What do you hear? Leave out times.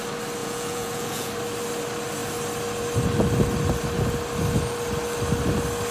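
Fire engine's diesel engine running as the truck pulls out of its bay.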